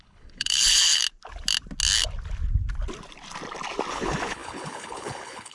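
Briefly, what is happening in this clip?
Fly reel's click-and-pawl drag ratcheting in several loud bursts as a hooked trout runs line off the reel. This gives way to quieter clicking and water splashing as the fish is brought to the net.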